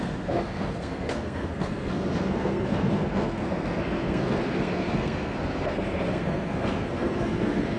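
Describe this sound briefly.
Passenger coaches of a steam-hauled train rolling past, a steady rumble with wheels clicking over the rail joints.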